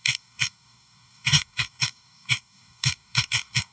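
Typing on a phone's touchscreen keyboard: about a dozen quick, irregular taps, one for each key pressed, with a short pause about a second in.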